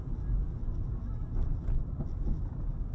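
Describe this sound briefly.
Car driving, recorded by a dash camera.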